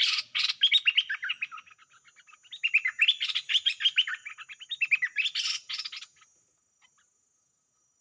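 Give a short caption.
Nok dok taeng songbird in a bamboo trap cage singing in rapid trills of quick, repeated rising notes: three long phrases with short pauses.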